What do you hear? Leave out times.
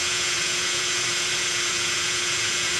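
Xiaomi Mijia Tonfon 12 V cordless drill running flat out with no load, a steady motor-and-gearbox whine, spinning at about 1400 rpm.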